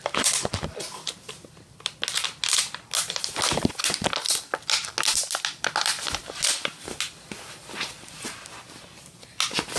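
Thin plastic water bottle crinkling and crackling irregularly as a baby squeezes and mouths it, with a short lull a little past halfway.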